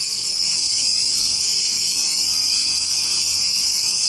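A chorus of cicadas shrilling in a steady, unbroken high-pitched buzz that cuts off suddenly near the end.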